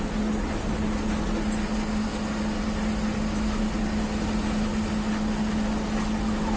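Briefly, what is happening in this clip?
Bus engine running at steady highway speed, heard from inside the front of the bus: an unbroken low drone over road and wind noise, holding steady throughout.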